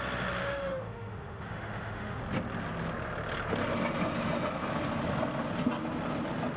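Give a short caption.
1991 Kubota L4850 tractor's four-cylinder diesel engine running as the tractor is driven around.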